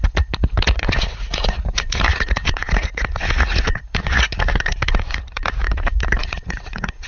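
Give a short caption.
Dense, irregular scraping, crackling and knocking from a chest-mounted GoPro as its wearer moves down a steep dirt trail: clothing and gear rubbing the camera housing, and feet scuffing the dirt.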